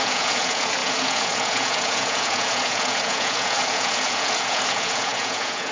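Simmered kiriboshi daikon (dried radish strips with carrot) sizzling steadily in a frying pan as the last of its broth cooks away.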